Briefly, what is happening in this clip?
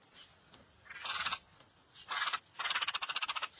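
Nestling songbirds begging in the nest.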